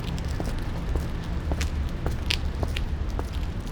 Wallstrasse, Mitte, Berlin - walking, tarpaulin
Sonopoetic paths Berlin